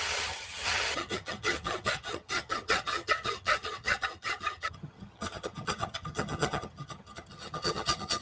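A Black & Decker CurveControl jigsaw runs briefly and stops about half a second in. It is followed by a hand file scraping back and forth in a slot cut through a wooden board, in quick repeated strokes with a short pause about halfway.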